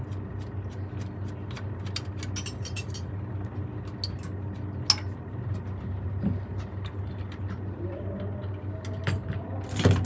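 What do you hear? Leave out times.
Small metal saxophone parts and hand tools clicking and clinking at irregular intervals during repair work, some clinks ringing briefly, over a steady low hum.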